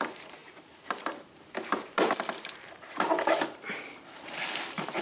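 Hard plastic clicks and knocks as the body and rear filter grille of a Philips PowerPro Compact FC9323 vacuum cleaner are handled and turned over, at irregular intervals, the loudest a little past one and a half seconds in. A softer stretch of rustling, from the plastic wrapping, comes past the middle.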